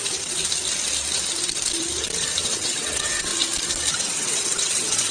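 Kitchen faucet running in a steady thin stream, water splashing into the sink; it cuts off suddenly near the end.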